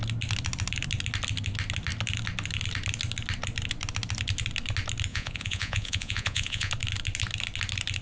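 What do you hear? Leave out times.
Continuous typing on a Keycult No. 1 Rev. 2 tenkeyless mechanical keyboard with lubed ZealPC Tealios linear switches, an aluminium full plate and GMK keycaps: a dense, steady stream of keystroke clacks.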